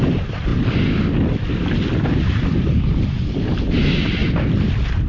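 Wind buffeting the microphone in a steady, heavy rumble, with a brief hiss about three and a half seconds in.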